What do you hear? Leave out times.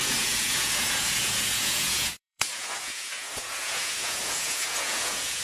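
Steady hiss of a pressurized wash spray from a hand-held spray wand, spraying into a car's engine bay.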